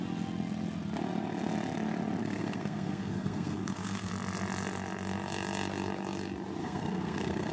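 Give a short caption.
Racing motorcycle engines running at speed.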